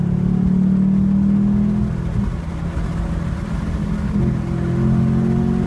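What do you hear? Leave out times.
Chevrolet Camaro SS 1LE's V8 engine at full throttle, heard from inside the cabin.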